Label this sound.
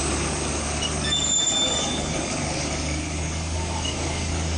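diesel locomotive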